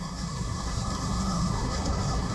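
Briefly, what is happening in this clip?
An engine idling steadily in a low, evenly pulsing rumble.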